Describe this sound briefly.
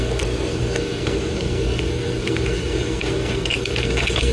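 Scattered small metal clicks and taps as cable ring terminals are handled and fitted onto a lead-acid battery's terminal post.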